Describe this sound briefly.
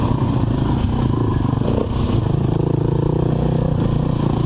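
Enduro dirt bike engine running close-up from the bike, throttle rising and falling as it rides the trail.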